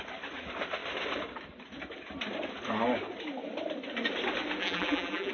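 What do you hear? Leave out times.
Homing pigeons cooing continuously in a small loft.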